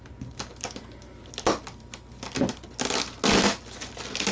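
Plastic packaging crinkling and rustling in the hands as orange packing tape is pulled off a wrapped parcel, with a sharp snap about one and a half seconds in and a loud rip of tape coming away a little after three seconds.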